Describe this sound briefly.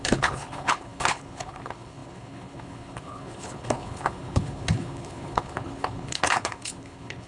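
Light, scattered clicks and rustles of hands handling a steel tape measure and a length of yellow plastic fuel hose on a workbench, over a faint steady hum.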